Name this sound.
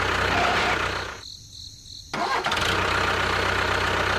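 tractor engine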